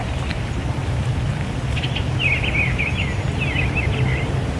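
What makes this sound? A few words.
animal call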